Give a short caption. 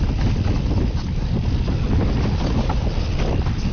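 Wind buffeting the microphone of a mountain biker's camera during a downhill run, with tyres rumbling and the bike rattling over the trail.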